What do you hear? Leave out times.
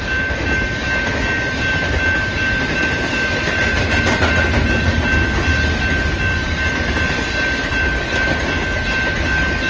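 BNSF double-stack intermodal freight train rolling steadily past a grade crossing: a continuous rumble of wheels on the rails with rapid clicking, and a thin steady high tone running over it.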